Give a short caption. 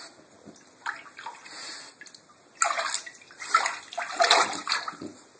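A French Bulldog splashing about in shallow bathwater in a tub.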